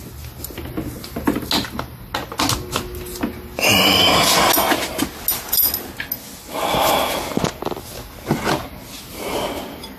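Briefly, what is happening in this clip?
Scattered clicks and knocks.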